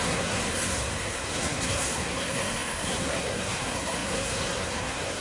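Freight cars of an autorack/intermodal train rolling past on steel rails: steady wheel-on-rail noise with a few light knocks about four seconds in.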